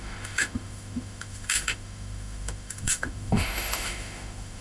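Bonsai cutters snipping at stubs on a crape myrtle's bare trunk: a few sharp clicks about a second apart, the loudest about three seconds in, then a short rustle. The snips are refining old pruning cuts.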